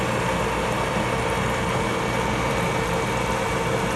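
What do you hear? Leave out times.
Meatballs frying in a pan of butter, bacon grease and meat juices: a steady bubbling sizzle with small crackles as the moisture cooks off.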